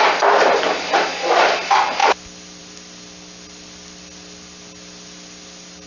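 A few irregular knocks and rustles for about two and a half seconds, then the home-video recording cuts off abruptly, leaving only a faint steady electrical hum.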